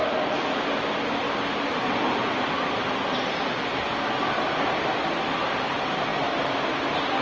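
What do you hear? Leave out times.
Steady background hiss in a large room, with a few faint, indistinct short sounds.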